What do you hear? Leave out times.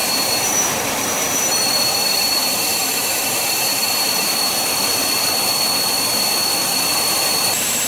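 Jet aircraft engine noise: a steady, even rush with thin, high whining tones that shift pitch a few times.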